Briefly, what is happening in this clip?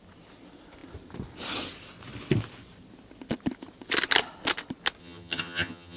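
Rustling and scattered clicks of camping gear being handled.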